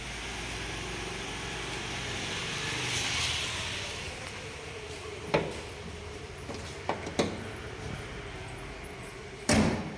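Hyundai i20's 1.4-litre diesel engine idling steadily, with a few sharp clicks in the middle. Near the end the bonnet is shut with a loud slam.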